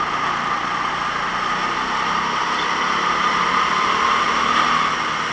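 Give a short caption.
Go-kart engine running through a race.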